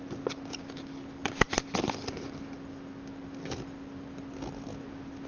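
Folded paper insert from a Furuta chocolate egg being handled and opened out: a cluster of crisp paper crackles about one and a half seconds in, then a few lighter rustles, over a steady low hum.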